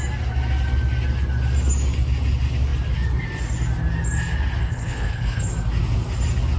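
A steady low rumble of outdoor background noise.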